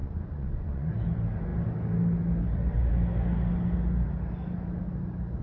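A low mechanical hum and rumble that swells a couple of seconds in and eases off again.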